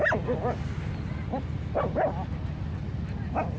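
A dog giving short barks in three quick pairs, about two seconds apart, over a steady low rumble.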